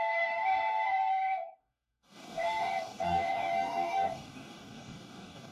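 Train horn sounding a long multi-note blast that cuts off sharply. Then the steady noise of the train running along the track, with a short toot followed by a longer blast of the horn.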